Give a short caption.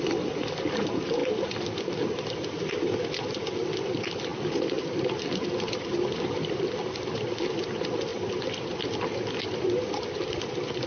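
Underwater sound on a coral reef: scattered, irregular sharp clicks and crackles over a steady muffled hiss.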